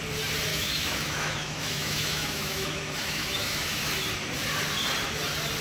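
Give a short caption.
Steady running noise of a piadina stacking line, delta pick-and-place robots and conveyor belts at work: a constant hiss with a low hum underneath.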